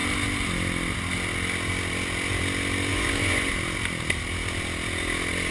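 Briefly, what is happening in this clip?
Dirt bike engine running under throttle, its pitch rising and falling as the rider accelerates and eases off.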